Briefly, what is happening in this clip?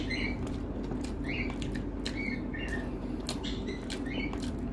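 Close-miked eating sounds: chewing and wet lip smacks, with fingers mixing rice on a steel plate. There are many short clicks and smacks, irregularly spaced, over a steady low hum.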